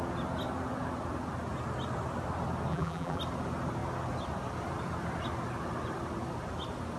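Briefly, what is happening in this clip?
Steady engine hum of vehicle traffic.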